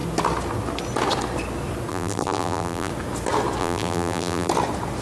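Tennis rally: the ball struck back and forth by rackets, five sharp hits about a second apart over a low steady background.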